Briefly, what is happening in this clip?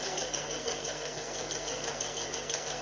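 Domestic electric sewing machine stitching a seam through velvet, running steadily with a fast, even needle beat.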